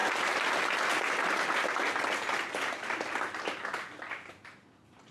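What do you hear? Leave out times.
Audience applauding.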